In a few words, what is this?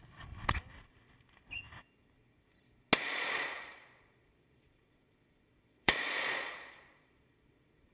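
gunshot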